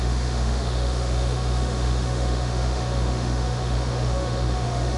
all the mornings of the ... - may 13 2013 mon